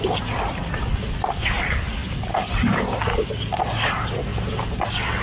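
Handfuls of soaked dirt being squeezed and dropped back into a basin of muddy water: irregular wet squelches and splats, about half a dozen, with gritty crumbling between them.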